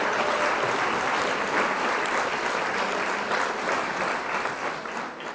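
Audience applause, a dense patter of many hands clapping that fades out toward the end.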